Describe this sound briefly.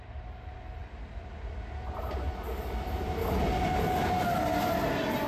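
Rajdhani Express passing at speed.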